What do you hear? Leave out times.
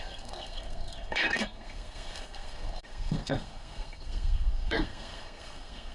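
Metal cooking pots and utensils clinking and knocking now and then over a wood cooking fire.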